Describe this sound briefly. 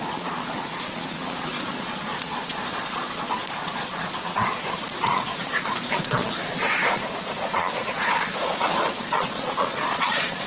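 Two dogs, a soft-coated wheaten terrier and a labradoodle, play-fighting.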